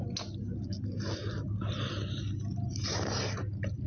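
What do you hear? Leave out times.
Close-miked chewing of mutton and boiled rice: wet mouth clicks and squelches.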